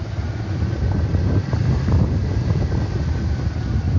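A motorcycle engine running under way, with wind buffeting the microphone; the rumble grows louder about half a second in.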